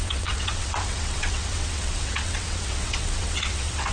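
Computer keyboard keystrokes: about ten scattered, unhurried key clicks as a word is typed, over a steady low hum.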